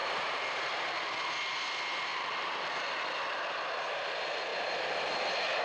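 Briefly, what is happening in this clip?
Jet engines of a widebody twin-jet cargo plane at takeoff thrust during the takeoff roll: a steady, loud rush of jet noise with a faint high whine on top.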